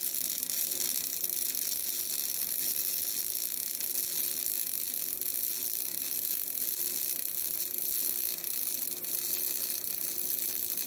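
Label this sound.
welding arc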